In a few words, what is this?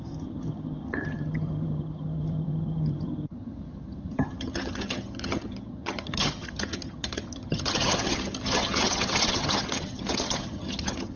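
paper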